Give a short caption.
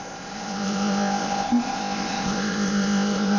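Bubble machine running: its small motor and fan give a steady whir with a constant hum.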